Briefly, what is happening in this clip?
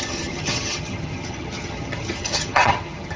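Aluminium foil on a baking sheet crinkling faintly as raw biscuit dough rounds are set down on it by hand.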